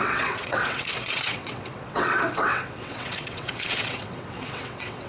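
Thin Bible pages being leafed through and turned, crisp paper rustling in about three bursts.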